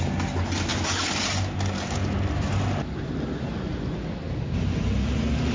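Plastic bag of aubergines crinkling and rustling as it is set down on produce in a car boot, loudest about half a second in, over a steady low engine hum.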